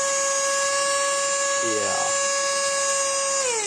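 Small cordless handheld vacuum cleaner's motor running at full speed with a steady, dental-drill-like high whine, its narrow crevice nozzle and brush fitted. Near the end it is switched off and the whine falls away in pitch.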